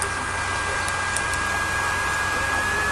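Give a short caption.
Steady electrical hum and hiss with a constant high-pitched whine, and a few faint, light ticks scattered through.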